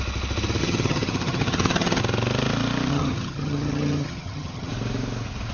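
Suzuki DR-Z400SM's single-cylinder four-stroke engine running through a White Bros aftermarket exhaust as the bike pulls away and accelerates. The pitch climbs, breaks briefly a little past halfway, then carries on as the sound grows fainter toward the end.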